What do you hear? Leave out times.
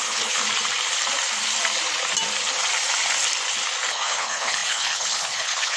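A whole spice-marinated chicken sizzling steadily in hot oil in a karai, with occasional clinks of a metal spatula against the pan as the chicken is turned.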